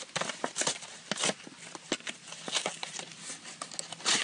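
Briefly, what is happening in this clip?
Cardboard sleeve of an MRE entree being opened by hand and the foil-laminate pouch slid out of it: irregular crinkling and rustling of paperboard and plastic packaging, with many short sharp crackles.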